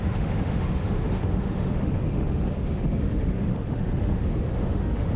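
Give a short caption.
Steady wind noise buffeting the microphone of a camera on a gravel bike riding at speed on a dirt road.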